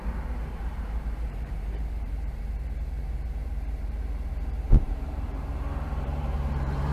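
A stationary car's engine idling with a steady low throb. About five seconds in there is a single sharp thump. Near the end a heavy truck approaches and its engine and tyre noise swell.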